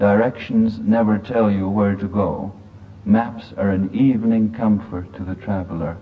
radio aporee - a pencil line
fragment, im müll gefunden: given detachment and a careful angle, all destinations are predictable (...) and even though on any printed landscape, directions never tell you where to go, maps are an evening comfort to the traveller, a pencil line could quickly take him home 06.12.2006 21:22:26